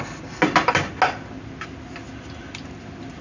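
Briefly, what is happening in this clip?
Wooden spatula knocking and scraping against a stainless steel pot as thick dressing mixture is pushed out into a glass baking dish.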